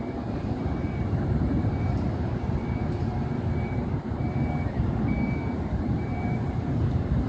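Low rumble of vehicle engines and street traffic that swells near the end, with faint short high chirps every second or so.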